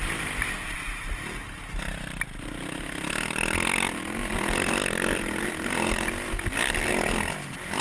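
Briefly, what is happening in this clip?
A race quad's engine running flat out, its pitch rising and falling as the throttle is worked and it shifts.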